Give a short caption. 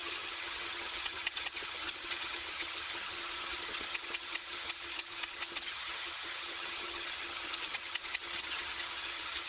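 RigidBot 3D printer printing: its stepper motors and fan run with a steady whir and hiss, broken by frequent clusters of sharp rapid clicks.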